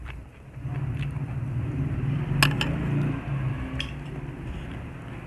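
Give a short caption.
Close-miked eating sounds: chewing and mouth noises.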